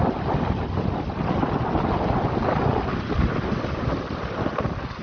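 Wind buffeting the microphone over the rush and splash of water along the hull of a sailboat under sail, with one short, sharper sound near the end.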